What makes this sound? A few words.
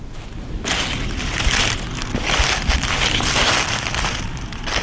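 leaves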